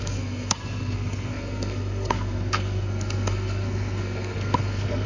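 Pickleball rally: a series of sharp pops from paddles striking the plastic ball, about eight in five seconds at an uneven pace, over a steady low hum.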